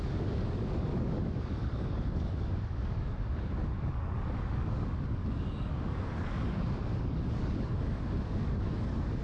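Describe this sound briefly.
Steady wind rumble on the microphone over street traffic noise, with no single event standing out.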